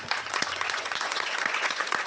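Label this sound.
audience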